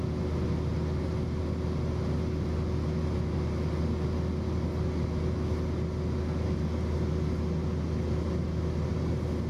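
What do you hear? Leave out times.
Steady cabin noise of an Airbus airliner in flight, heard from a window seat by the wing: a constant, loud low rumble of jet engines and airflow with a steady hum running through it.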